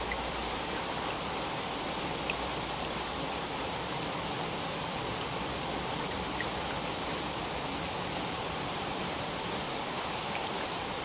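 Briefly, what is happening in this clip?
Steady rain: an even hiss with a few faint ticks here and there.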